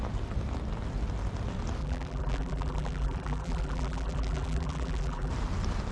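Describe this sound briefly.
Wind buffeting an action camera's microphone: a steady low rumble that swells and eases, with a faint hiss above it.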